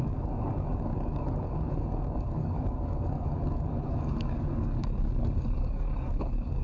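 Steady engine and road noise of a car driving on a snowy road, heard from a dashcam inside the cabin.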